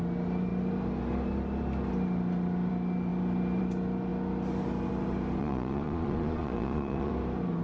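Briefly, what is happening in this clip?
Detroit Diesel 6V92TA two-stroke V6 turbo diesel of a 1990 Orion I bus running as the bus drives, heard from inside the cabin at the rear. The engine note holds steady for stretches and steps up and down in pitch several times.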